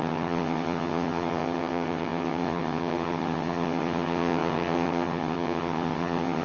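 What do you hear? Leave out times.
Ocean surf breaking and washing up a sandy beach in a steady rush.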